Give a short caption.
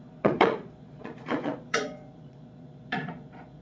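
Sharp metal clicks and knocks as the wheel nut is tightened and tools are handled.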